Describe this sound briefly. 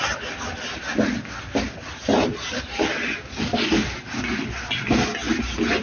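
Handwriting on a writing surface: many short, irregular scratching strokes.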